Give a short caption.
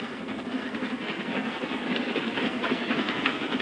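Steam locomotive hauling a train of coaches, its running noise steadily growing louder as it approaches.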